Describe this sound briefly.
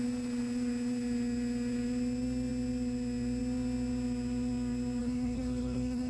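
Disco Pro multirotor drone's electric motors and propellers whining steadily, heard close up from the camera on board.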